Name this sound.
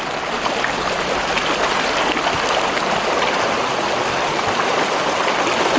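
creek, truck engine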